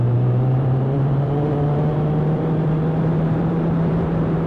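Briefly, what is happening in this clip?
Vehicle engine heard from an onboard camera, pulling up through the gears.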